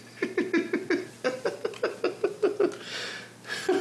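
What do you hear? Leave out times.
A person laughing.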